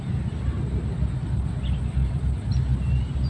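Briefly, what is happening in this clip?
Wind buffeting the microphone as a low, uneven rumble.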